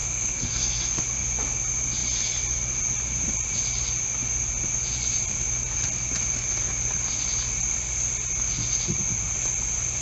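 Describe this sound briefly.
Night chorus of crickets: a steady high-pitched trill.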